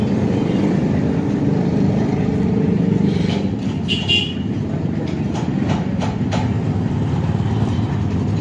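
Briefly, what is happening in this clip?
Steady rumble of running vehicle engines.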